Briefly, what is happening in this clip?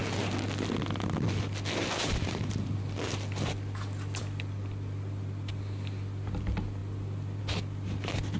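Rustling and scattered clicks and knocks of a rooftop tent's canvas and fittings being handled, over a steady low hum.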